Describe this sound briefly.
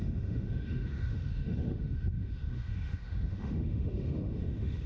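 Steam-hauled passenger train running past at a distance, with a steady low rumble that swells and fades irregularly. Faint higher tones come and go above it.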